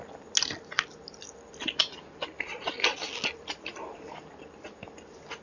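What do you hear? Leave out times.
Close-miked chewing of a mouthful of rice and curry eaten by hand: irregular wet smacks, clicks and crunches.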